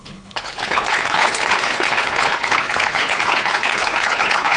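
Audience applauding: many people clapping, starting about half a second in and going on steadily.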